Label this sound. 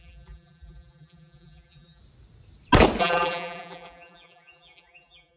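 pistol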